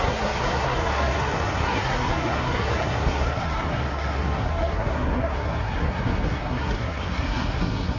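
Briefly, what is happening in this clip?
Massey Ferguson 35's 2.5-litre three-cylinder diesel engine running steadily under load as the tractor pulls a three-furrow mounted plough.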